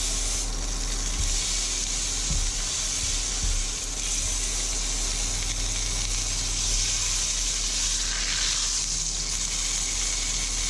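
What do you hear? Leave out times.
Marinated porterhouse steak sizzling steadily in a hot non-stick frying pan as it is turned with tongs.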